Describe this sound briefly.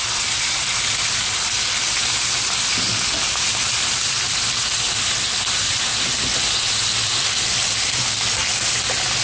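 Beef rib finger meat sizzling steadily in a stainless steel frying pan.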